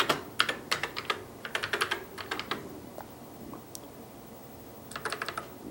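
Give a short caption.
Typing on a Commodore SX-64 keyboard.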